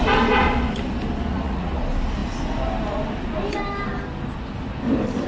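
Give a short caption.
Low, steady traffic rumble from the street.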